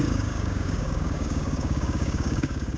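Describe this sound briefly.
KTM enduro motorcycle engine revving up and down as it is ridden along a rough dirt trail, its pitch rising and falling with the throttle.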